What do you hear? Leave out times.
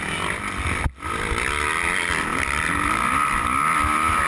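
Motocross bike engine running hard under the rider, its note rising and falling repeatedly with the throttle.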